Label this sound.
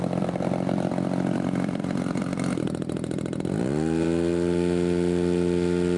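model aircraft engine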